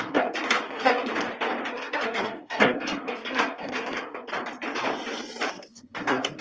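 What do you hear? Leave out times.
Close-up eating noises: chewing, lip-smacking and wet crackly mouth sounds from people eating boiled beef and rice by hand, with a few louder knocks against the table, over a faint steady low hum.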